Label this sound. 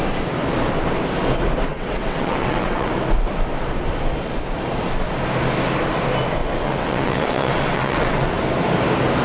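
jet airliner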